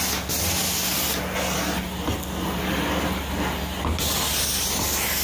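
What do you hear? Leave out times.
Carpet-cleaning extraction wand spraying hot water into the carpet and sucking it back up.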